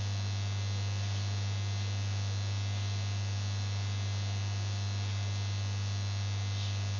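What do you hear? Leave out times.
Steady low electrical mains hum with no change in pitch or level.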